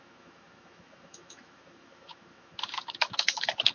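Typing on a computer keyboard: a few scattered keystrokes, then a quick run of typing starting a little before the end.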